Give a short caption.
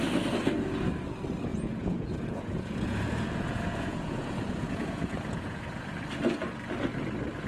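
Kubota L3130 tractor's diesel engine running steadily.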